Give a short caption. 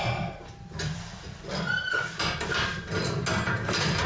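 Heavy knocks and clanks from a plate-loaded lever strength machine and its wooden platform as the loaded lever is worked and set down.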